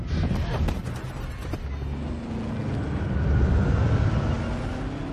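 Film sound of a C-130 cargo plane going down with both engines out of thrust: rattling and sharp knocks for the first couple of seconds, then a heavy low rumble with a droning whine that sinks and then climbs in pitch.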